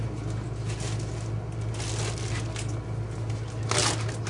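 Zip-top plastic bag crinkling as it is handled, in a few rustling bursts, the loudest near the end.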